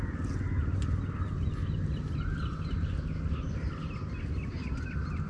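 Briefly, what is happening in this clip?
Crows cawing again and again, with a steady low rumble underneath.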